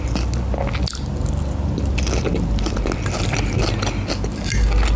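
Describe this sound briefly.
Crunching and chewing of a Caesar salad made with napa cabbage and croutons, with a few louder sharp clicks.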